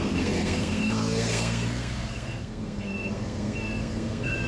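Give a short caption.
Cargo truck engine running close by.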